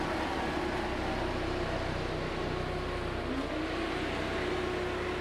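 Sakai SV544T padfoot vibratory soil compactor running steadily as its padfoot drum rolls over gravel, its diesel engine giving a constant hum, with a brief rising whine a little past the middle.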